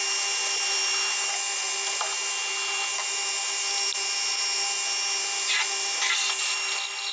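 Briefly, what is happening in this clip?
Metal lathe running steadily, an even hum with several constant tones, while a twist drill in the tailstock drill chuck bores into a spinning aluminium hammer head. A few faint ticks from chips come through.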